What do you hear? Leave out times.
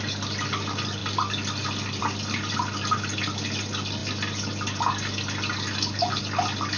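Aquarium water trickling and dripping in many small irregular drops over a steady low hum, typical of a running aquarium filter and pump.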